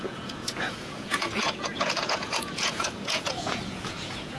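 A quick, irregular run of sharp clicks and clinks, starting about a second in and lasting about two seconds.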